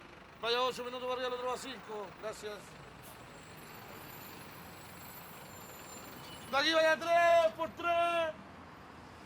The Sapo in Chile is the guy who announce the time between two buses of the same line, so they can slow down or speed up to get more passengers. The bus driver give them a tip for their help. You can find sapo at different bus station in the cities of Chile. Here is Andres, a sapo from Reloj de Flores, Viña del Mar. This sounds as been recorded for the project El Placer de Oír, a workshop of sound recording for blind people who choose the sound they wanted to listen to, and present them in a sound installation in the museum Centex.